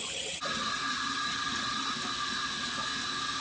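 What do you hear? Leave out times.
Bathroom sink tap running steadily, water pouring into the basin.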